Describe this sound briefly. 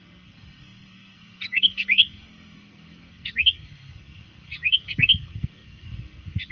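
Sooty-headed bulbul (kutilang) calling without pause to challenge rivals.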